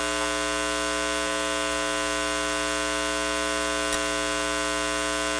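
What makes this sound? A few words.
electrical hum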